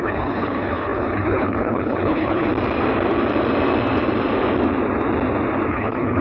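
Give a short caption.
Motorcycle running on the road at speed.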